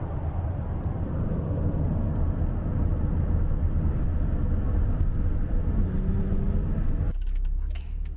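Moving car at road speed: a steady low rumble of road and wind noise. The noise drops abruptly about seven seconds in.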